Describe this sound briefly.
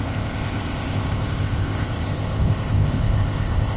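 Fire trucks' diesel engines idling steadily with a low drone.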